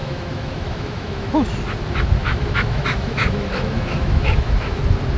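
Dog panting in quick, even breaths, about three a second, starting about two seconds in, after running to fetch a ball.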